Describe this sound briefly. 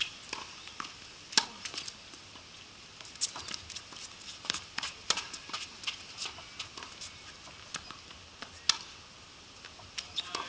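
Tennis rally on a hard court: sharp pops of racquets striking the ball and the ball bouncing, among many smaller clicks and taps.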